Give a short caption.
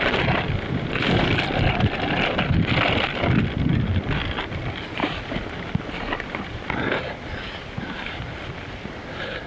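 Wind buffeting an action camera's microphone while a bicycle rides over a rough dirt and gravel track, with tyre noise and frequent bumps and rattles.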